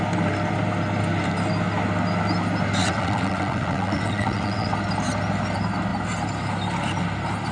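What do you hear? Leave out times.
Diesel engines of a Shantui DH17 crawler bulldozer and a dump truck running together.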